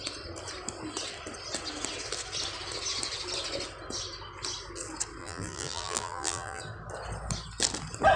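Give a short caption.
Scattered clicks and rustling.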